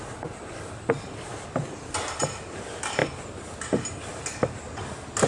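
Footsteps climbing wooden stairs and stepping onto a wooden deck, a knock about every two-thirds of a second, with sharper scuffs joining in from about one and a half seconds in.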